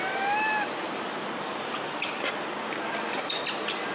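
A baby macaque gives a single coo call about a second long near the start, pitched and rising a little before levelling off. A few sharp clicks follow later.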